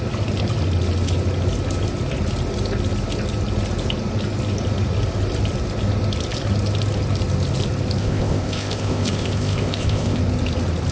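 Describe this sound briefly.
Water running steadily from a chewed-up garden hose, pouring and splashing, with many small splashes, over a steady low hum.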